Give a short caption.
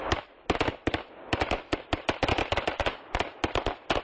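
A 'machine-gun belt' string of about thirty small firecrackers going off.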